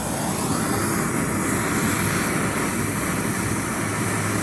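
Propane torch burning steadily just after lighting, its flame blowing into a cast iron ladle in a small foundry: a steady rushing hiss that swells up over the first half-second and then holds even.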